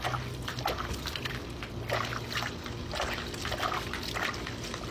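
German Shepherd puppy with its muzzle in a bucket of ice water, sloshing the water and knocking at the floating ice cubes: irregular sharp clicks and clacks, several a second, over splashing water.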